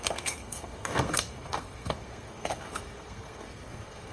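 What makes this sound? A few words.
spoon in pan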